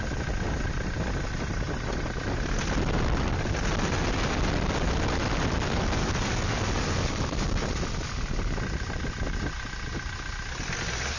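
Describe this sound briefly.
Starter cranking the Toyota Innova Crysta's diesel engine for a long spell while air is bled from its loosened injector lines: air in the fuel system is the cause of its crank-but-no-start.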